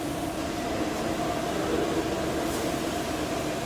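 A steady mechanical hum with two steady tones, one about an octave above the other, under a faint even hiss.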